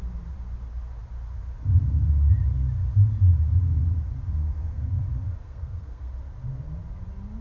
Kaunas, Lithuania, installed sound
sound installation "sleeping beast of Kaunas town". small omni mics in the hole in the wall
Kauno apskritis, Lietuva, 17 August 2021, 17:30